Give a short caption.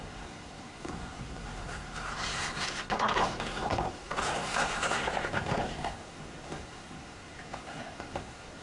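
A hardcover book being opened by hand and its stiff paper pages turned: papery rustling and sliding in four bursts, with quiet pauses between them.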